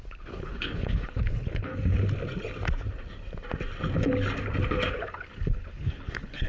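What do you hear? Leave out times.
Water heard through an underwater camera: muffled gurgling and sloshing.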